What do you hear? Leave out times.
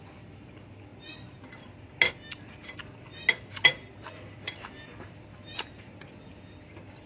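A person eating close to the microphone: soft chewing and mouth clicks.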